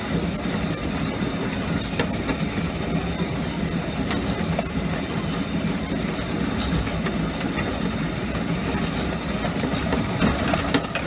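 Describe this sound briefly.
Miniature 7¼-inch gauge steam locomotive running steadily along the track, heard from its own footplate, with its exhaust and wheels on the rails making a continuous rough noise.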